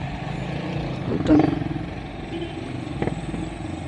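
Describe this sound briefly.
Small motorcycle riding slowly through city traffic, its engine running low under steady road and traffic noise.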